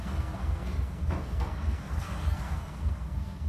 Maritime museum
inside the new installation on whale hunting